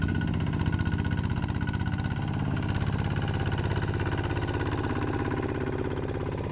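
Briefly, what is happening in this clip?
Single-cylinder diesel engine of a two-wheel walking tractor running while it pulls a loaded trailer, with a fast, even knocking beat. Its note sags and picks up again a few times.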